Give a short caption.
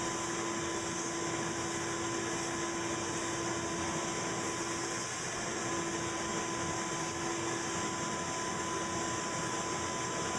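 Ridgid shop vacuum running steadily with a constant hum, its brush nozzle sucking dust and debris off a disassembled chainsaw.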